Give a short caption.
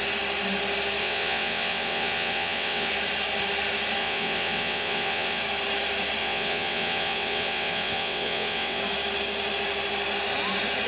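CNC router spindle running steadily with a carving bit cutting a relief into a wooden panel: a constant motor hum with one held pitch under a dense hiss from the cutter in the wood.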